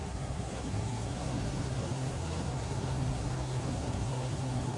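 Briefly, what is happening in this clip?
The Plymouth Duster's 440 cubic-inch big-block V8 runs while driving, heard from inside the cabin. Its low, steady note changes in strength a few times as the throttle varies.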